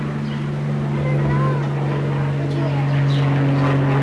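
A loud, steady low mechanical hum at a constant pitch, like a motor or engine running. A second, higher steady tone joins about two and a half seconds in.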